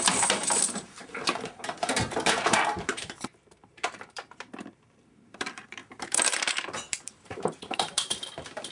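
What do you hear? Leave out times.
A homemade Rube Goldberg chain reaction running: marbles, dominoes and small toy parts rolling, knocking and clattering along ramps and tracks. It comes in several bursts of rapid clicking and rattling, with short pauses between them.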